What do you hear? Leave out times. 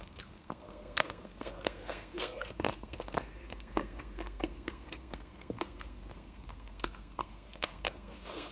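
Close-up eating sounds.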